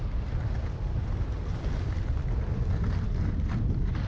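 Wind buffeting the microphone of a camera moving fast downhill, over the steady hiss and scrape of skis sliding on groomed snow.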